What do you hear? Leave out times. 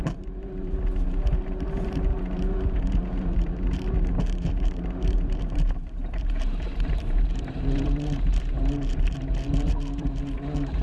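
Car engine revving up and down as it is driven hard on dirt, its pitch climbing and dropping several times with the gear changes and corners, over tyres sliding on loose dirt. Heard from inside the cabin with the window open, under a steady heavy low rumble of wind and road noise.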